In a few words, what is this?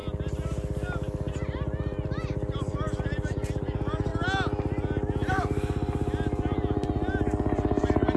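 engine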